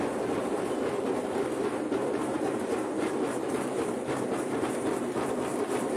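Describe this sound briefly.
Dense, continuous rattling from the rattles of a large troupe of Mexican dancers, many rattles shaken at once, loud throughout.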